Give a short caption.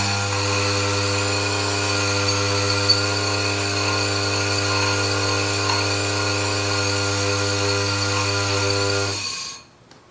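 Small electric workshop machine running steadily with a constant motor hum.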